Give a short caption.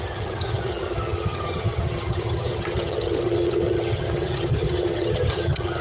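A faint siren wailing slowly up and down, over and over.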